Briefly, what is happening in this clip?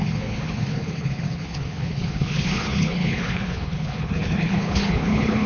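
Massey Ferguson tractor's diesel engine running at low revs.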